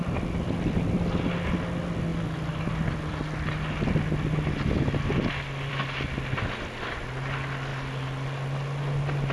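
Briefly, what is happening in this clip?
Mercury Verado 250 four-stroke outboard on a Lund fishing boat running on plane across open water, a steady drone that dips and recovers briefly.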